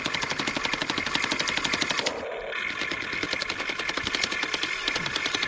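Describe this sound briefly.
Huina 1593 RC excavator's breaker hammer attachment chattering rapidly and steadily against rock, with the model's motors whining.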